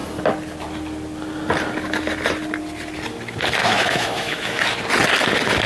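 Cardboard shipping box being handled: a couple of light knocks, then rustling and scraping of the cardboard as the lid is opened and moved, loudest about three and a half seconds in and again near the end.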